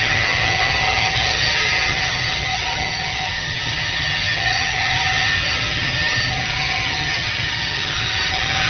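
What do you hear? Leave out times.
BAe 146-type four-engine jet's turbofans running at low taxi power as it rolls along the runway.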